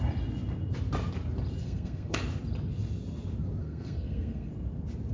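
Badminton rally: sharp racket strikes on the shuttlecock about every second and a bit, the loudest a little under two and a half seconds in and the later ones fainter, with players' footsteps on the court.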